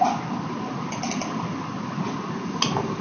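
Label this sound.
computer keyboard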